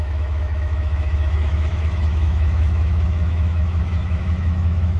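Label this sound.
locomotive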